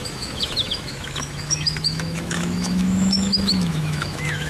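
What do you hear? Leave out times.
Baby raccoons chirping and twittering: short high calls that slide downward in pitch, repeated over and over, with scattered small clicks among them.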